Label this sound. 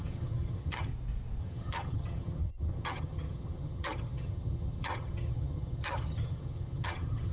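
clock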